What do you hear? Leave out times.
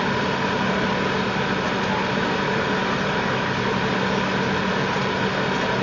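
Steady mechanical hum of a kitchen appliance over a pan of tteokbokki broth boiling on the cooktop.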